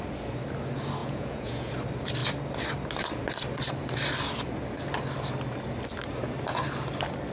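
A spoon scraping and clicking against a disposable bowl as rice is scooped up and eaten, in two short clusters, the busier one near the middle.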